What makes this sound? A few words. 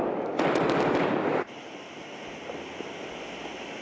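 fireworks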